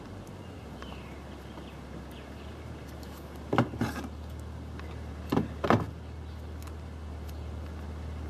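Black electrical tape being pulled off the roll and wrapped around a spark plug wire: two short, sharp rips about three and a half and five and a half seconds in, over a low steady hum.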